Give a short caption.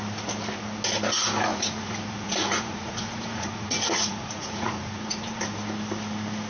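Raw chicken pieces sizzling in hot oil in an aluminium pot.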